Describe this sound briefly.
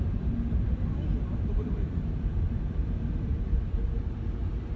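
Inside a moving car on a wet, slushy road: a steady low rumble of tyres and engine, with scattered sharp ticks.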